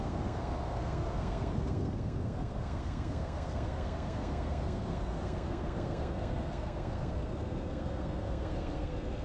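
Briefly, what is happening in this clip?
Vehicle engine running under steady road and wind rumble, its tones falling as it slows down.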